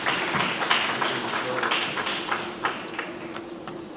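Scattered audience clapping, thinning out over the last second or so, over a steady low hum.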